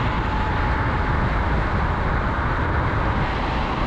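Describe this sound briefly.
Steady wind rush on the microphone and tyre rumble from an electric scooter riding at speed on a tarmac road, with a faint steady whine underneath.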